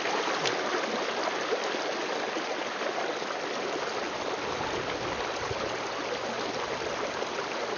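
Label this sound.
stream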